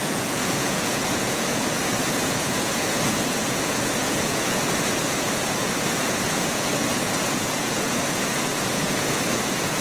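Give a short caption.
Fast mountain creek rushing over rocks in whitewater.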